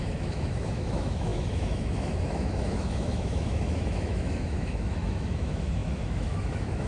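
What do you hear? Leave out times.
Freight cars of a passing mixed manifest train rolling by at close range: a steady, loud rumble with the wheels clattering over the rails.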